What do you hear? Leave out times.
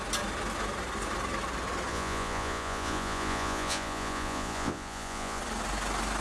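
A loaded light diesel truck creeping slowly onto a weighbridge, its engine running low.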